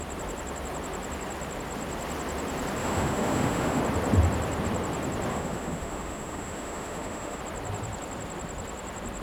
南濱公園, Hualien City - Waterfront Park at night
Waterfront Park at night, Sound of the waves
Zoom H2n MS+XY